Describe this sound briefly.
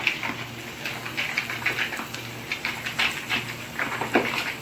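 Kitchen handling noise.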